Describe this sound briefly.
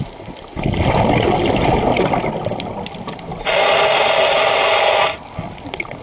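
Scuba diver breathing through a regulator underwater.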